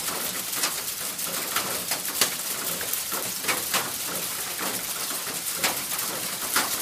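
Rain falling on a roof, faint: a steady soft hiss with irregular drops tapping through it, a few of them louder.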